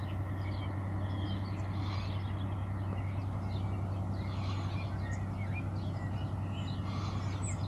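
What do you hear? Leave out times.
Small birds chirping and calling on and off, over a steady low hum that grows slowly louder.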